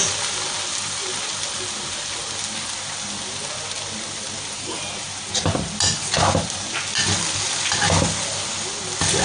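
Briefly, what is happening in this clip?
Sabah yellow noodles in soy sauce sizzling faintly in a wok.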